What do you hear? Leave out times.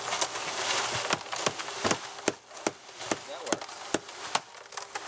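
Small electric cement mixer with a plastic drum running, wet concrete tumbling inside and hitting the drum in irregular sharp clacks and knocks over a faint steady motor hum.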